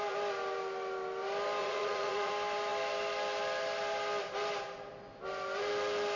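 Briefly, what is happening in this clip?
Steam whistle of a Shay geared steam locomotive blowing three long blasts of a steady multi-note chord.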